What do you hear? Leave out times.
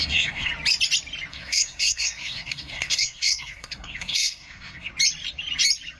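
Young hand-fed bird giving rapid, harsh begging calls, chirping and squawking almost without a pause.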